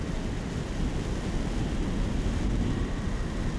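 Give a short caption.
Airflow buffeting the microphone of a camera on a paraglider in flight.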